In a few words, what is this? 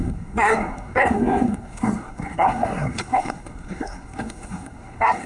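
dog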